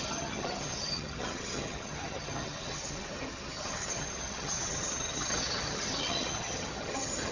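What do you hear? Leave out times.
Long rake of Maharajas' Express passenger coaches rolling slowly past over the rails, wheels squealing against the rails in high-pitched screeches that come and go over a steady rumble.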